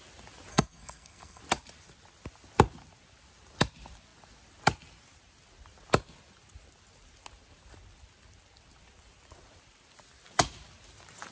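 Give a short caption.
Hults Bruk 24-inch bushcraft axe chopping into the trunk of a standing sapling.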